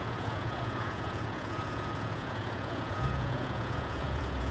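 A vehicle's backup alarm sounding short high beeps about once a second over steady outdoor engine noise. A deeper engine hum comes in about three seconds in.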